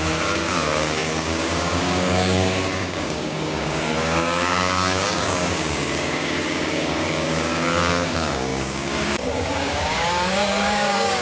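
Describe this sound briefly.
Several small racing motorcycles revving hard at once, their engine notes climbing and dropping over and over as they accelerate, shift and back off through a corner.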